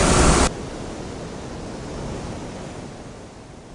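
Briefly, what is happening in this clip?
Squall wind blowing hard across the boat and microphone, which the crew put at over 50 knots, over choppy whitecapped water.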